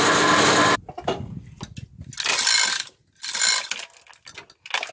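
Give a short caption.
Nissan Patrol's engine running steadily; the vehicle came into the shop with a strange noise.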